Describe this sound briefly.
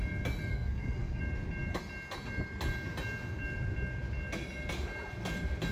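Covered hopper cars of a long freight train rolling past at close range: a steady rumble of steel wheels on rail, with frequent clicks and clunks as the wheels cross joints. A steady high whine runs over it.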